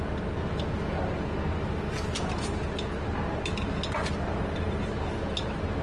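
Kitchen scissors snipping through beef jerky over a ceramic plate: a string of irregular sharp snips and clicks, the loudest about three and a half seconds in, over a steady low background hum.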